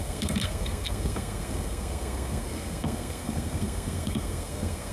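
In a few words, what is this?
bobbin holder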